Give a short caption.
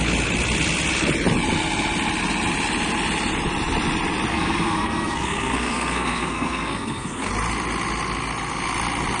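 Belarus MTZ tractor's diesel engine running under load while the tractor and its towed spreader churn through deep wet mud.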